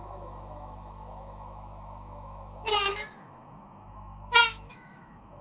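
A cat meowing twice, two short calls about a second and a half apart, the first slightly falling in pitch, over a low steady hum.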